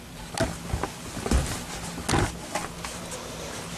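Fabric and cutting tools being handled on a cutting table: a few short knocks and rustles, the loudest about one, two and nearly two and a half seconds in.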